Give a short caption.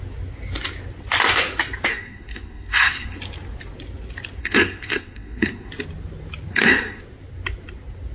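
Plastic Magna-Tiles magnetic tiles clicking and clacking as they are handled and snapped onto a tile tower: a series of sharp, irregular clicks.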